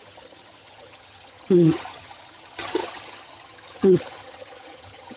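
Water running and trickling steadily down wet concrete steps. A voice cuts in with three short syllables, about one and a half, two and a half and four seconds in.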